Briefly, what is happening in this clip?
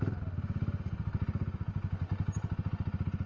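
Italika 250Z motorcycle's single-cylinder engine pulling away in first and revving up through the gears.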